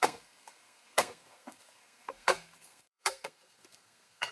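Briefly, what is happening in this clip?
Machete chopping into green bamboo poles as sharp strikes. A few scattered blows come first.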